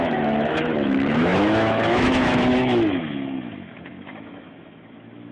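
Classic car's engine revving hard under load up a muddy trial slope, its pitch rising and falling several times, then falling away sharply about three seconds in to a quieter, steadier engine sound.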